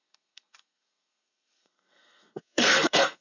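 A few faint mouse clicks, then a quick intake of breath and a loud two-part cough about two and a half seconds in.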